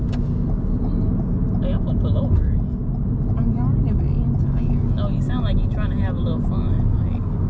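Steady low road-and-engine rumble inside the cabin of a moving car, with faint voices now and then.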